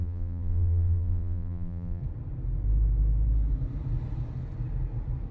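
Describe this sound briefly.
Car road noise heard from inside the cabin while driving: a steady low rumble.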